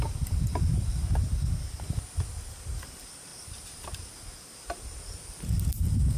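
Insects calling steadily in a high-pitched drone, with a low rumbling noise underneath that fades about two and a half seconds in and comes back near the end, and scattered light clicks.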